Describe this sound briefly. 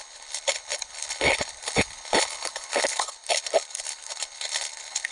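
Scattered sharp knocks and taps from handling the raw duck during food preparation.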